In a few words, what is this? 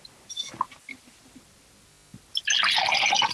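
room tone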